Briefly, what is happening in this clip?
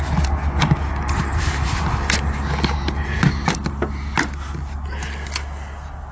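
Clicks and knocks of a hand handling a plastic OnWote security camera on its wall mount.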